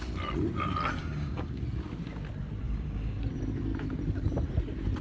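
Wind buffeting the microphone with a steady low rumble while a person climbs out of a car, and a car door shutting with a sharp thud near the end.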